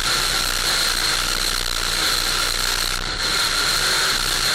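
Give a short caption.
Demolition derby truck's engine running hard under throttle, very loud from inside the stripped cab.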